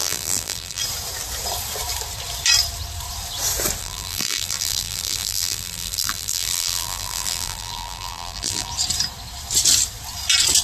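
Green plastic wildlife netting rustling as it is handled and pulled over thin metal fence poles, with several sharp clicks and knocks scattered through.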